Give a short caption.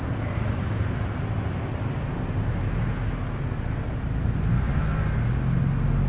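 A car driving in slow town traffic.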